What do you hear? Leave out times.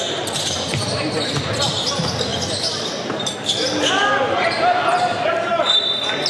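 Live sound of a basketball game in an indoor arena.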